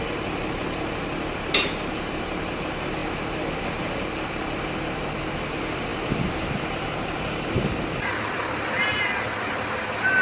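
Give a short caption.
Fire truck engine running steadily while its aerial ladder is in use.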